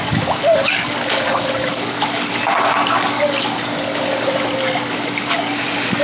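Parrots making soft short chirps and squeaks, one brighter squeak about two and a half seconds in, with scattered small clicks and a faint steady hum underneath.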